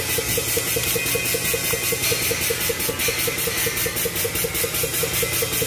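An engine or motor running steadily, with an even pulse of about five beats a second.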